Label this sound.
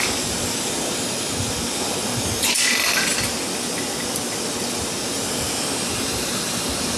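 glass clink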